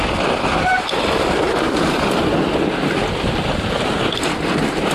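Fat bike rolling along a snow trail: the wide tyres running over packed snow, with steady wind noise on the microphone.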